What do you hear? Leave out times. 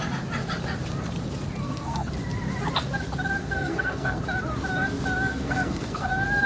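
A flock of free-range chickens clucking.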